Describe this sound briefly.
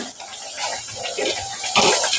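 Puas deep-frying in hot oil, the oil sizzling and bubbling, with four louder surges of sizzle and scraping as a steel slotted spoon moves the fritters in the pan.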